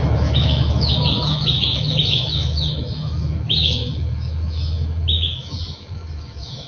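Small birds chirping: a quick run of short high chirps, then a few spaced single chirps, over a steady low hum that stops about five and a half seconds in.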